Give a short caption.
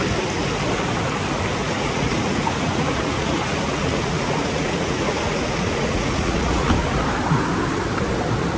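Shallow creek water running over and around sandstone rocks: a steady babble of flowing water.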